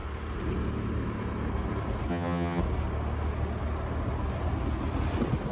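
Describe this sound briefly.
Scooter engine running steadily while riding, with wind rushing over the microphone.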